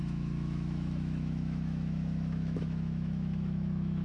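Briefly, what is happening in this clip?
A nearby engine idling steadily, a loud, even low hum that holds its pitch throughout.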